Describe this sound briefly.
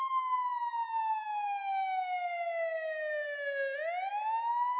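Police siren sounding a slow wail.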